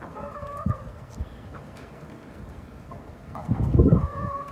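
Chickens clucking in a backyard flock: one drawn-out call just after the start and another about three and a half seconds in, with a burst of low thumping noise under the second call, the loudest sound.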